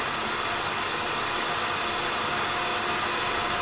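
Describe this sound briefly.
Electric stand mixer running steadily, its whisk beating a cream, condensed-milk and egg mixture; a noisy, even motor whir.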